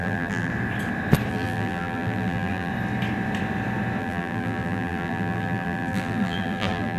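Steady appliance hum with a thin high whine, and a single sharp click about a second in.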